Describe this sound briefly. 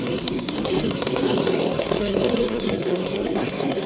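1970s Alpina 90cc two-stroke chainsaw starting on the pull and running.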